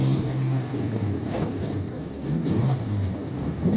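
Car engine heard from inside the cabin, revving up and down as the car is driven hard through tight turns; the pitch falls in the middle and climbs in quick rises near the end.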